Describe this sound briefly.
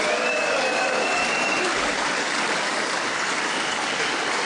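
Long, steady applause from a large audience filling a large hall.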